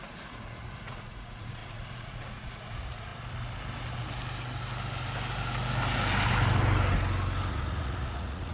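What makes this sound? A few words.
auto-rickshaw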